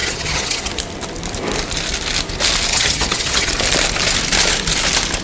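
Aluminium foil crinkling and rustling as a baked foil parcel is lifted onto a plate and torn open.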